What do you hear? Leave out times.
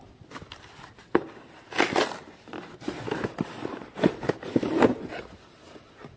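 Cardboard shipping envelope being cut and torn open with a pocket knife: irregular scraping, tearing and crinkling of the cardboard.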